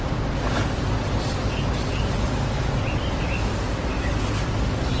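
Wind buffeting the microphone as a steady low rumble, with the loose plastic sheeting over the car rustling and a few birds chirping faintly.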